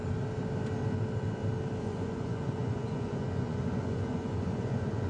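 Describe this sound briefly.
Steady engine and cab drone inside a crop sprayer's cab as it drives across the field, with a constant hum over it.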